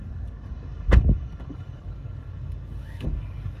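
Dodge Avenger engine idling with a steady low hum, heard from inside the cabin; it is misfiring, with the check-engine light flashing. A single sharp thump about a second in.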